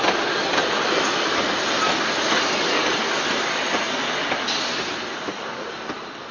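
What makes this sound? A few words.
train carriages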